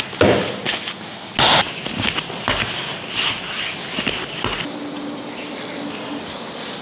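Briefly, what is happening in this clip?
Soft bread dough worked by hand on a wooden board.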